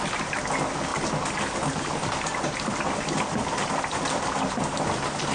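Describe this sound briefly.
Heavy typhoon rain pouring onto a garden yard: a steady, dense hiss with many sharp drop taps on leaves, gravel, plastic basins and tins, and runoff flowing across the ground.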